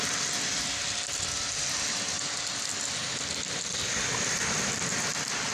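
Steady seaside hiss of surf on a pebble beach, with wind rumbling on the microphone and a few faint clicks as pigeons peck among the pebbles.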